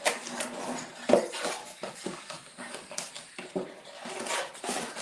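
Rustling and light clicks of cardboard and paper packaging as a small phone box is opened and a folded paper insert is pulled out, with several short sharp handling sounds.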